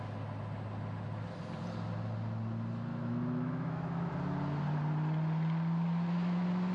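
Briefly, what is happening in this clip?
L5P Duramax 6.6-litre V8 turbo-diesel pulling the pickup along at highway speed, heard from inside the cab together with road noise. The engine pitch rises as it accelerates early on and again later.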